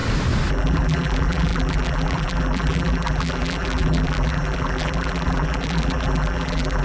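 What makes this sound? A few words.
thunderstorm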